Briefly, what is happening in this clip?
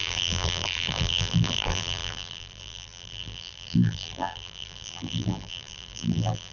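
Crickets chirping steadily.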